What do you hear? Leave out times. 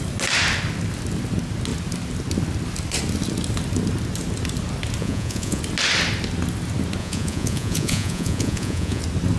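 Wood logs burning in an open fireplace: a steady low rush of flame under scattered small crackles.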